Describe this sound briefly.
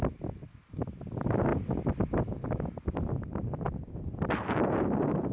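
Wind buffeting the microphone in uneven gusts.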